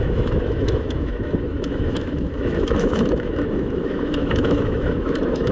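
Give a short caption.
Mountain bike riding fast down a dry dirt singletrack: a steady rumble of wind on the mounted camera's microphone and tyres on the dirt, with frequent irregular clicks and rattles from the bike over the bumps.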